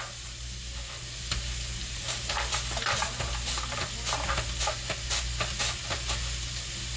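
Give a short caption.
Onion being sliced on a Tupperware mandoline slicer.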